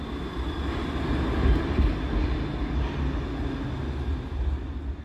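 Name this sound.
tram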